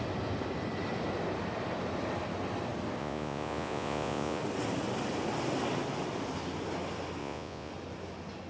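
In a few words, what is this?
jet airliner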